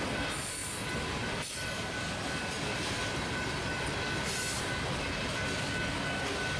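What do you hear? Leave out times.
Iron ore hopper cars of a freight train rolling past: a loud, steady rumble of steel wheels on rail.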